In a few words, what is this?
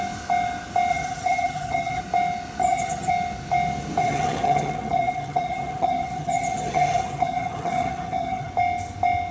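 level crossing bell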